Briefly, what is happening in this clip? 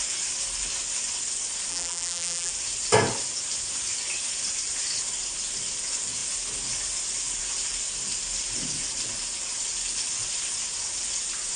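Hot oil sizzling steadily as battered chicken strips deep-fry in a frying pan.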